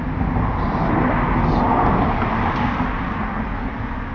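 Engine noise that swells to a peak about two seconds in and then fades again.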